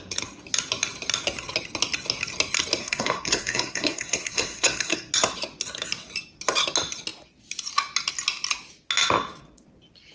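A metal fork stirring mango pulp and gelatin mixture in a glass Pyrex measuring cup, clinking rapidly against the glass. After about six seconds the clinks thin out into a few separate bursts, the loudest about nine seconds in.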